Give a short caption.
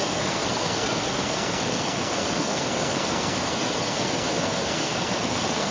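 Steady rush of a shallow mountain stream cascading over a rock slab.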